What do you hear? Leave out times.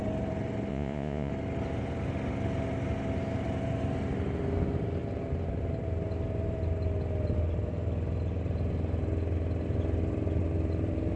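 Kawasaki Mule side-by-side's engine running steadily while driving along a dirt road. A whine sits above the low engine drone and dips and rises a little in pitch now and then.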